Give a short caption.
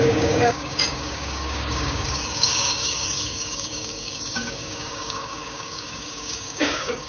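A spoon stirring a sauce of oil, ground red pepper, mint and lemon juice, which sizzles.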